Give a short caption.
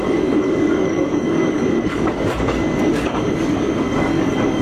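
Tapovan Express passenger train running along the line, heard from an open coach doorway: a steady rumble and clatter of the coaches' wheels on the rails, with frequent clicks over rail joints.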